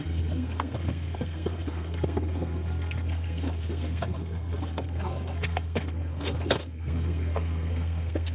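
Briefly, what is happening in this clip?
A metal spoon stirs and scrapes sugar syrup boiling in a pan on a gas stove, giving scattered clicks and scrapes.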